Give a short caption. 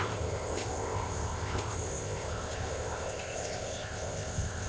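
Insects chirping and trilling in a steady high-pitched chorus over a low steady rumble.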